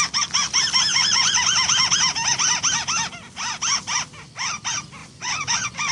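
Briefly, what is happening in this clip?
White-browed crake calling: one downward-slurred call.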